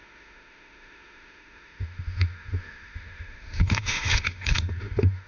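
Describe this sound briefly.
Motocross bike engine heard faintly through a mounted camera's housing, running and changing pitch as the bike is ridden.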